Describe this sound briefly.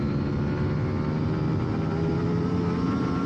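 Sportbike engine at speed on a race track, heard onboard, its pitch rising and falling again and again as the rider works the throttle, over a steady rush of wind noise.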